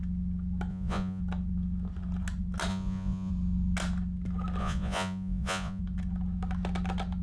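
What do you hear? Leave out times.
The FED 4 rangefinder's cloth focal-plane shutter firing and its film-advance lever being wound: a series of sharp mechanical clicks, some in close pairs, with a brief faint ratcheting among them, as frames are advanced and fired after loading.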